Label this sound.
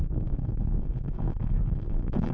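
bus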